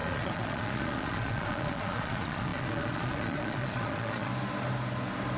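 Heavy truck engine running with a steady, deep drone; its lowest rumble drops away about three and a half seconds in.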